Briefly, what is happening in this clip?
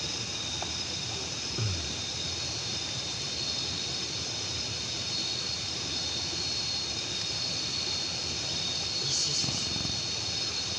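Steady riverside night ambience: flowing river water under a constant high-pitched chorus of several steady tones.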